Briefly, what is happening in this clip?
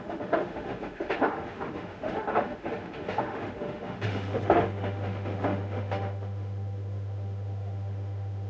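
Washing machine running, with irregular rumbling and clattering.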